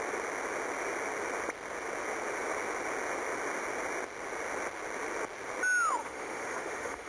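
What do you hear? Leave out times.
Radio receiver hiss on an 11-metre band channel between transmissions, a steady rushing static with a few brief dropouts.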